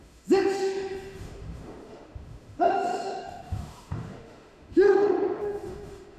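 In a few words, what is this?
shouted count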